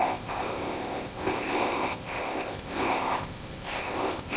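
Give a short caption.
Kitchen knife sawing through a thick foam sheet: a few slow strokes.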